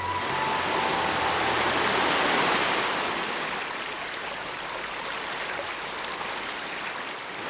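Fast mountain river rushing over rocks: a steady rush of white water, loudest in the first three seconds and easing a little after.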